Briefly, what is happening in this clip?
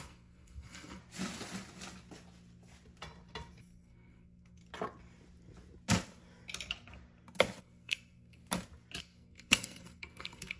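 Mussel shells dropped one at a time into a plastic-lined kitchen trash bin.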